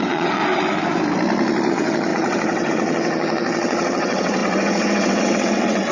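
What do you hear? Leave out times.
Vityaz DT-30 tracked carrier's engine running steadily at low revs.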